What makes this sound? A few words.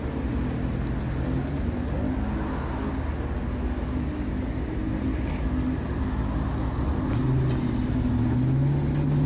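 car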